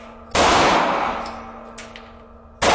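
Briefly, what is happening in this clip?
Smith & Wesson M&P9 pistol firing 9x19 rounds.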